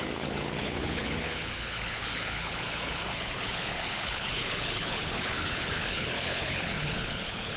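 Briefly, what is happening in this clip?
A column of maxi-scooters and motorcycles riding past one after another, their engines rising and falling as each goes by.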